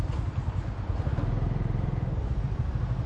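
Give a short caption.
Small motorbike engine running steadily while riding along a street, with wind and road noise over the rumble.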